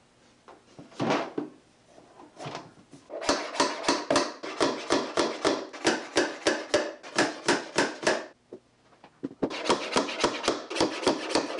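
Small hammer tapping small nails sideways into the inside edge of a wooden picture frame to hold the backing board in: quick, even light taps, about three or four a second, in two runs with a brief pause between. Before the taps, light handling and a single knock as the portrait and backing are set into the frame.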